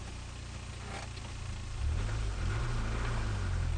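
Turbocharged Nissan Micra engine idling in neutral, heard from inside the cabin. About two seconds in the idle speed rises toward 1250 rpm and the engine note gets louder, dropping back just before the end.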